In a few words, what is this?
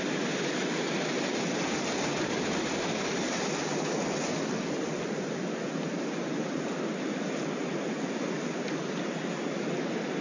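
ocean surf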